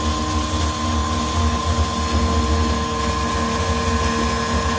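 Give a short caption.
A rebuilt 6040 CNC router's spindle runs steadily while a 3 mm end mill takes a shallow contour cut in 304 stainless steel under flood coolant. It makes an even whine with several fixed tones over a low hum.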